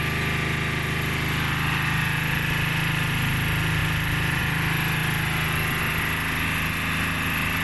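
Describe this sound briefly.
Lister diesel engine of a wheeled welder set running steadily at a constant speed.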